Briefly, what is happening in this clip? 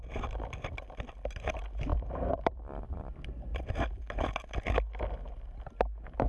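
Muffled underwater scraping and knocking of a gloved hand digging in sand and shell on the bottom, over a steady low rumble of water against the camera housing.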